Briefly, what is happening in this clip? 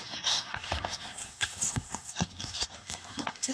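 Silicone pop-it fidget toy being pressed.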